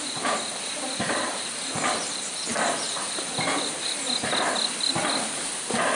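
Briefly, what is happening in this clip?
Crickets chirping in short pulses over a steady high insect hiss.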